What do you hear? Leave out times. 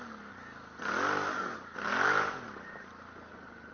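Can-Am Outlander XXC 1000 ATV's V-twin engine being ridden, its revs rising and falling over and over.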